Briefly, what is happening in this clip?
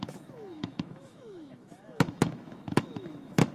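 Aerial firework shells bursting: about seven sharp bangs.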